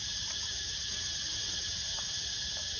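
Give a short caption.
A steady, high-pitched chorus of insects, with a faint low rumble underneath.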